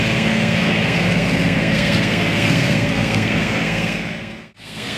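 Outrigger boat's engine running steadily under way, with wind and water rushing past the hull. The sound fades out briefly near the end and comes back.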